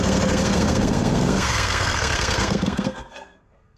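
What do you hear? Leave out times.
Kohler Command 27 hp V-twin engine being cranked by its electric starter on its first start after a connecting-rod rebuild.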